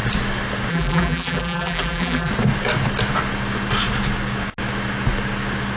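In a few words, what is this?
handling noise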